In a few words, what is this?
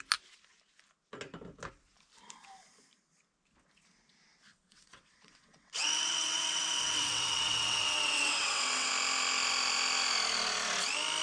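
press tool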